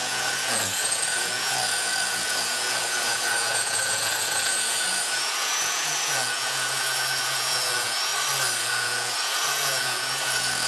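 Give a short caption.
A handheld power tool's motor running almost continuously, its pitch dipping and recovering again and again as it works under load, as when cutting out rotted wood from a log.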